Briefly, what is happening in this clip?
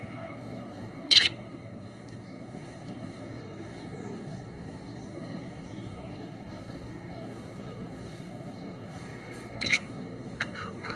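Budgerigars calling.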